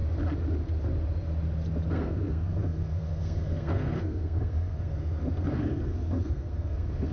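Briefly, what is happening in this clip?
MAN LE280B 4x4 truck's diesel engine running steadily at highway cruising speed, heard from inside the cab with rumbling road and tyre noise on a wet road and irregular knocks and rattles from the cab.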